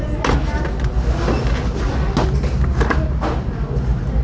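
Books and plastic DVD cases being handled in a bin, with a few sharp clicks and knocks, over a steady low hum.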